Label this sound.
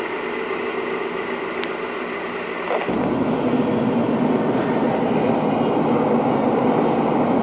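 car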